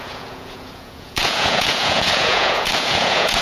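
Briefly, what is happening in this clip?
Gunshots from a Glock 17 9mm pistol fired in quick strings, mostly in pairs, with short pauses between strings.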